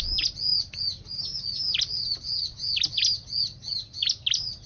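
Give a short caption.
Bar-winged prinia (ciblek) singing.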